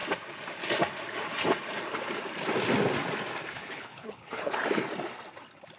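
Repeated splashing of shallow muddy water as bamboo polo basket traps are plunged down into it and waded around, in uneven surges that are heaviest around three seconds in and ease off near the end.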